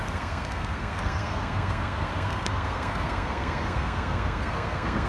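Skateboard wheels rolling steadily over rough asphalt: a continuous low rumble with a grainy hiss above it.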